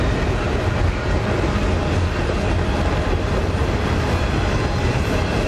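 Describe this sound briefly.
Double-stack container train's well cars rolling past at close range: a steady, loud rumble and clatter of steel wheels on the rails.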